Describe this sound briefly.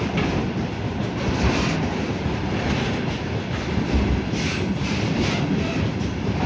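Container freight train's flat wagons rolling past: a steady rumble of steel wheels on the rails with a continual clatter of clicks as the wheels cross rail joints.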